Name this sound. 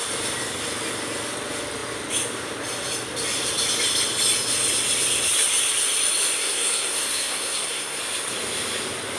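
freight train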